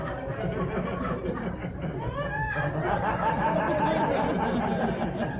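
Audience laughing and chattering, many voices overlapping.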